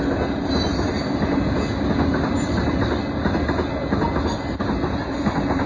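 Loaded freight cars of a Union Pacific rock train rolling past a grade crossing: a steady rumble of steel wheels on the rails with occasional sharp clacks.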